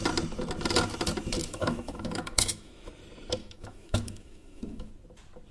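Insulated screwdriver working the screws of a metal fused connection unit's front plate: dense rapid clicking and scraping for nearly three seconds, then a few scattered clicks and knocks as the plate comes away.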